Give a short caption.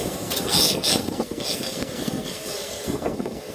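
Large-scale radio-controlled off-road car's motor revving up and down in repeated bursts as the car accelerates and slows while driving over grass.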